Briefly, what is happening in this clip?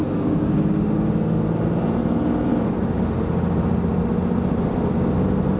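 Cab interior of a 6.7L Cummins inline-six turbo diesel pickup.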